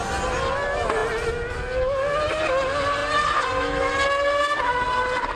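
A Mercedes Formula One car and a Yamaha R1M superbike racing flat out. Their engines rise steadily in pitch, and the pitch steps down at upshifts about two and a half and four and a half seconds in.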